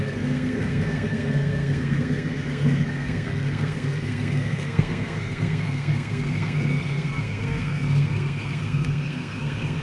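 Toilet cistern refilling: a steady hum of water running through the fill valve, with a thin whistle that slowly rises in pitch.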